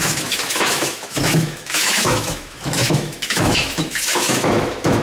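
Claw hammer striking the plaster wall around a steel wall safe, a series of sharp blows about one every second or less, breaking out plaster.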